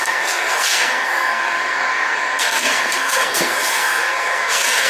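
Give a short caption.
Steel parts knocking and clanking as they are handled on a welded steel frame.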